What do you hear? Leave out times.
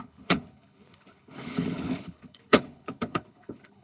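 Thin sheet-steel panels of a homemade tent stove being handled and fitted together: scattered metallic clicks, clinks and knocks, with short stretches of metal scraping and sliding.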